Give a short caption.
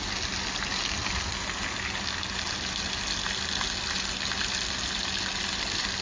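Steady hiss of running, splashing water.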